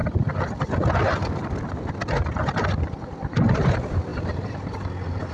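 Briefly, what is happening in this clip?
Motorcycle engine running with a steady low drone under road noise, with wind buffeting the microphone in uneven gusts while riding.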